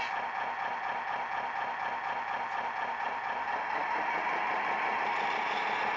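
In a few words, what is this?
RC truck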